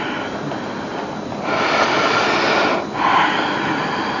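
A woman breathing slowly and audibly in a yoga pose. There are two long, airy breaths, the first starting just under two seconds in and the second following straight after it.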